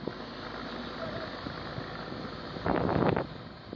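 Heavily loaded truck's engine labouring in soft sand while it is towed, under wind buffeting the microphone, with a loud burst of sound about three seconds in.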